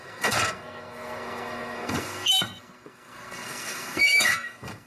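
Fly ash brick making machine running: a steady motor hum, broken by several loud bursts of metallic rattling and clanking, the longest and loudest about four seconds in, as a pallet of freshly pressed bricks is cycled out from under the mould.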